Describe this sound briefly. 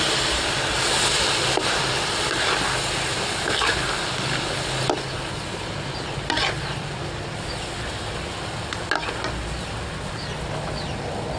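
Fish braising in sauce in a steel wok.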